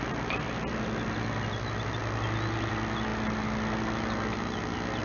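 A steady low mechanical hum, like a motor running, with a couple of held low tones that swell slightly in the middle.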